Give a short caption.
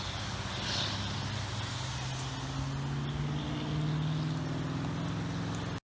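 Heavy diesel dump trucks driving past, engines running with high, thin turbo whistles rising and falling above them.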